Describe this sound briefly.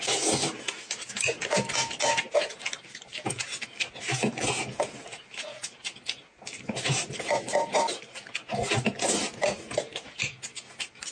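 A person eating close to the microphone: wet chewing and smacking with many irregular sharp clicks and crackles.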